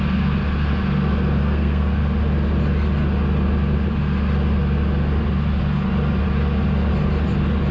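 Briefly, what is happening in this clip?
Mahindra Arjun 555 tractor's diesel engine running steadily under load at full throttle in top gear, heard from the driver's seat as the tractor drives along the road.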